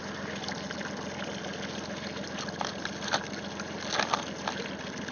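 Water lapping and trickling against a boat hull over a steady low hum, with a few faint clicks of fishing tackle being handled in the second half.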